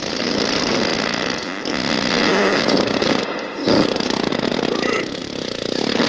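A man groaning and straining with effort, a long rough rasping strain that breaks off briefly about three and a half seconds in.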